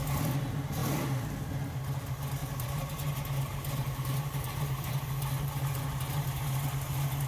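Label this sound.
car engine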